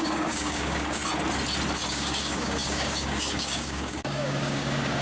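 Volvo mini excavator running close by, its diesel engine under a busy mechanical clatter of rapid clicks and rattles. About four seconds in the sound changes abruptly to a steadier engine hum with a low drone.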